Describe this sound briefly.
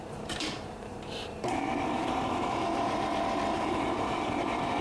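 KitchenAid stand mixer motor running with the flat paddle beater, mixing a wet egg-and-sugar batter.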